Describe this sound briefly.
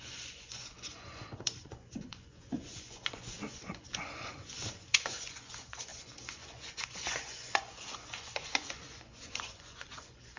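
A sheet of paper being folded and creased by hand into a paper airplane: soft rustling and handling with frequent short crackles as folds are pressed flat.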